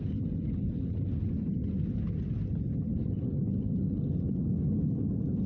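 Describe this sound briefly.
Jet airliner's landing roll heard from inside the cabin: a steady loud low rumble of the engines and the wheels on the runway, with the ground spoilers raised on the wing.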